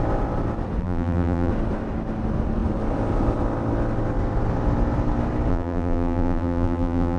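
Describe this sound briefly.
Motorcycle engine running at speed, its pitch climbing slowly as the bike gathers pace.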